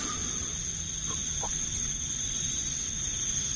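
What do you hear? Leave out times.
Night insects calling steadily in a high-pitched, continuous drone.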